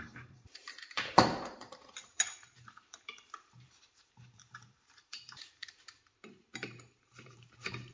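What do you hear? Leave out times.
Metal assembly sounds on an antique Alexanderwerk cast iron bread slicer as its round steel blade is fitted and screwed on.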